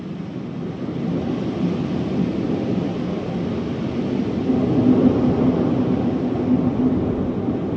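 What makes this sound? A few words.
rumble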